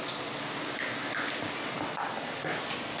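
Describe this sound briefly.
Onion pakoras in gram-flour batter, freshly dropped in, frying in hot oil in a pan: a steady sizzling hiss with scattered sharp pops and crackles.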